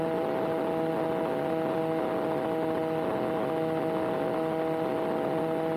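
Kitfox light aircraft's engine and propeller running steadily at constant power in flight, heard from inside the open-framed cockpit.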